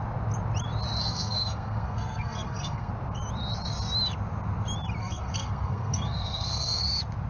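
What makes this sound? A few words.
bird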